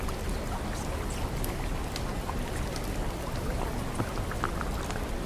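Steady rain: a continuous even hiss with scattered drops ticking.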